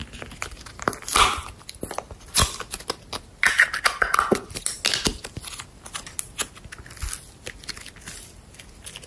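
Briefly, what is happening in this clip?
Small plastic novelty containers being opened and handled by hand: a few sharp plastic clicks and snaps, with stretches of rustling, tearing-like scraping as the clay-filled cases are worked open.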